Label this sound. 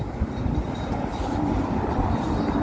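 traffic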